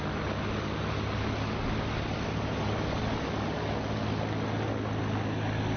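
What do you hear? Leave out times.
Single-engine aerobatic propeller airplanes taxiing, their piston engines and propellers running at low power with a steady drone.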